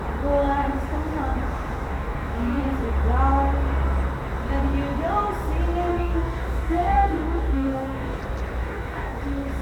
Calle San Pedro de Cardeña, Burgos, Spain - 2020-03-20 Soundwalk: Woman Singing on Balcony, Burgos, Spain
A woman singing on a balcony. The confinement regulations meant that I had to limit my soundwalks to the limited, weekly outings for groceries. Still, on my very first "shopping soundwalk", I came across this woman singing (practicing?) on her balcony, oblivious to the world.